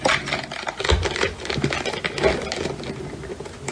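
Pokémon trading cards being pulled from a foil booster-pack wrapper and flicked through by hand: crinkling foil and a string of soft, irregular card clicks.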